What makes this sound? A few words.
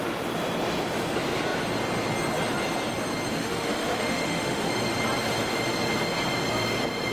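train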